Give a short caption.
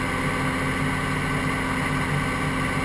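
Helicopter engine running on the ground with the main rotor turning.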